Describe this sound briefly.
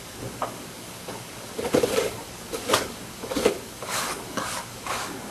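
About eight short, faint scraping strokes with light metallic clicks: a heated nakwha burning iron rubbed against a soot-scorched pad, the way the iron is wiped and tested on a scrap surface before burning.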